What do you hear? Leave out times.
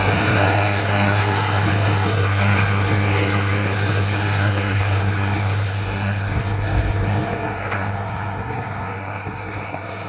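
Versatile 750 four-wheel-drive tractor's diesel engine running steadily under load while pulling a speed disc.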